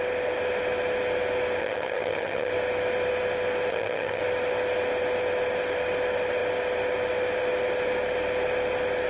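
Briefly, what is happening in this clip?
A steady high hum-whine over hiss, like a small electric motor or fan running.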